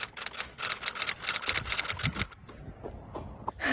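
A rapid, even run of sharp clicks, about nine a second, stopping about two and a half seconds in, followed by softer rustling and a few scattered clicks.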